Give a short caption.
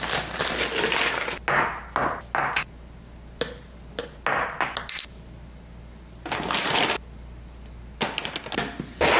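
Kitchen prep sounds: glass jars, lids and a portable blender bottle handled on a stone countertop, giving many sharp clinks and knocks.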